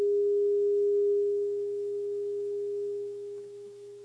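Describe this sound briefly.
Steady loudspeaker sine tone of about 440 Hz sounding from a pipe.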